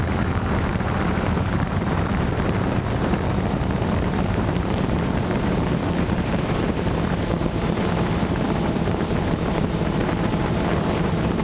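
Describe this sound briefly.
DJI Phantom 2 quadcopter's motors and propellers buzzing steadily, picked up by the GoPro it carries, with wind noise on the microphone. The buzz holds a low hum and a higher one.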